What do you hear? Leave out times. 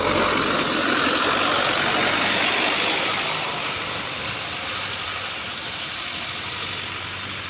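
Diesel engines of a farm tractor and a JCB backhoe loader running, with a tractor pulling a loaded trolley past.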